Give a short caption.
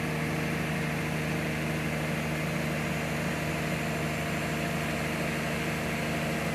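MWM diesel generator engine running under a salt-water load bank.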